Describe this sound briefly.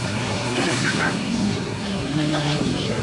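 Background voices chattering over a steady low rumble of road traffic.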